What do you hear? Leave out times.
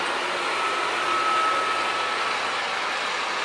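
Farm machinery running as it passes close by: a tractor with a tanker.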